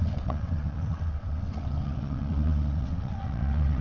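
Steady low rumble, with a few faint light clicks over it.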